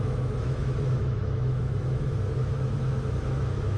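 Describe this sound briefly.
BMW 325 E36 race car's straight-six engine heard from inside the cabin, running hard at speed on track as a steady, loud low drone mixed with road noise.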